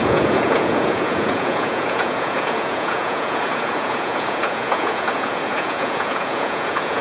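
Heavy rain pouring steadily onto wet pavement and puddles, with scattered close drops ticking.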